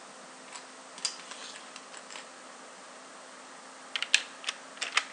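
Light plastic clicks of LEGO bricks on a LEGO SPAS-12 model being worked by hand: a few scattered faint clicks, then a quick run of sharper clicks about four to five seconds in.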